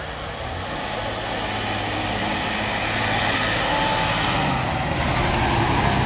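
Semi-truck's diesel engine approaching and passing close, growing steadily louder, with a high whine over it that drops in pitch about four and a half seconds in.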